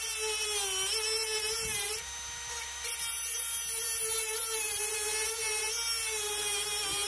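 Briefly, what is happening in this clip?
Parkside Performance PPFBSA 12 A1 cordless brushless rotary tool cutting a thin metal bracket, about 1 to 1.5 mm thick, with a cut-off disc: a steady high motor whine with grinding, its pitch sagging and wavering as the disc is pressed into the metal. It eases off briefly a few times between cuts.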